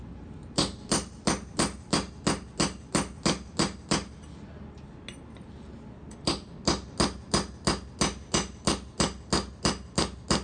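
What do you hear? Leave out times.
A hammer striking a steel mason's chisel held on a concrete paver, scoring a line to crack the stone.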